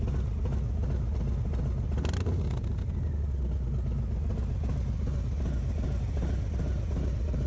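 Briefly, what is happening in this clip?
2020 Harley-Davidson Low Rider S's Milwaukee-Eight 114 V-twin idling steadily through a Red Thunder 2-into-1 exhaust.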